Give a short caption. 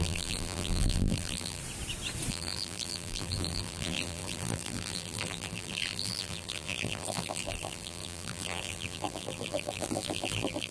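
A flock of young Rhode Island Red chickens clucking and peeping continually.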